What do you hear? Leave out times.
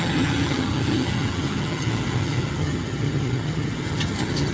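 Engines of a rice combine harvester and a small tracked carrier running steadily, with a regular low pulsing.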